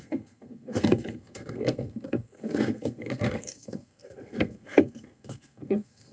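Paper masks being peeled off a sticky Cricut cutting mat by hand: faint, irregular crackling and rustling of paper coming away from the adhesive, with small clicks.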